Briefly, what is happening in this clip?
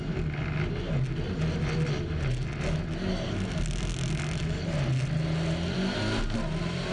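Audi Quattro A2 Group B rally car's turbocharged five-cylinder engine driven hard at racing speed, its note climbing under acceleration and dropping back at each gearshift or lift, over and over.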